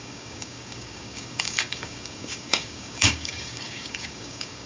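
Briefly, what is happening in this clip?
Chrome trading cards being handled and slid into plastic card sleeves: scattered faint rustles and sharp little clicks and taps of card and plastic, a few of them louder as cards are set down.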